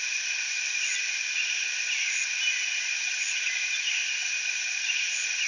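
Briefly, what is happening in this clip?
A chorus of katydids calling: a steady, high-pitched insect drone made of several continuous shrill tones, the highest pulsing rapidly and evenly.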